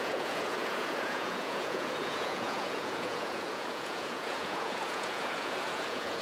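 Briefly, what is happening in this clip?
Small waves washing onto a pebble beach, a steady hiss of surf on the shingle.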